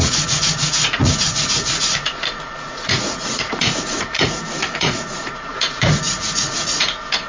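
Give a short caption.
Printing ink being worked into an engraved copper plate with a hand tool: spells of scratchy rubbing strokes mixed with irregular sharp knocks and taps.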